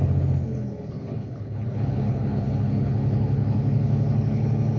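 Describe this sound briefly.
A semi truck's diesel engine, heard from inside the cab, pulling up through the gears.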